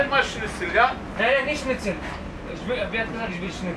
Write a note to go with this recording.
strange conversation between staff member and guest, the city, the country & me: november 9, 2012